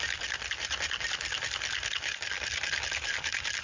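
Cocktail shaker being shaken with ice, the cubes striking the tin in a fast, even rattle.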